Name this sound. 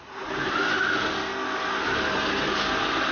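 robot vacuum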